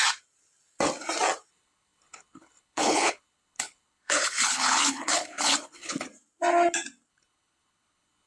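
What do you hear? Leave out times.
Slotted metal spoon scraping and clattering against a metal pan in short, uneven strokes while stirring ground peanuts into hot sugar syrup and ghee.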